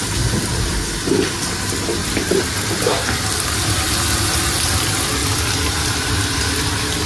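Rice toasting in butter in a pot for pilaf: a steady sizzle with a few light clicks, the stage before the water goes in.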